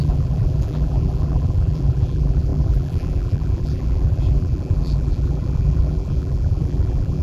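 Class 350 Desiro electric multiple unit in motion, heard from inside the carriage: a steady low rumble of wheels on track and running gear.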